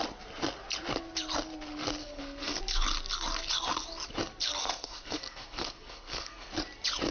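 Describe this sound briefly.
Close-up crunching and chewing of ice: a continuous run of sharp cracks and crunches as the ice is bitten and ground between the teeth.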